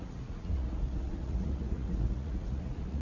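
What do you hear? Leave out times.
Steady rain falling.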